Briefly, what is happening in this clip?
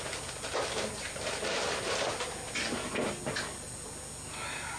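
Small clicks and knocks of diving gear and a handheld unit being handled, over a steady low room hum.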